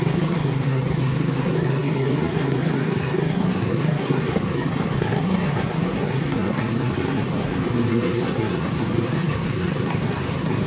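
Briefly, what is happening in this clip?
Engine of a moving road vehicle heard from on board: a steady low drone that holds level throughout.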